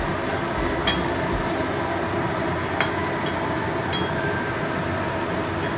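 Steady rushing of a gas stove burner under a simmering curry, with three light clinks of a metal spatula against the aluminium kadai as the potatoes are stirred.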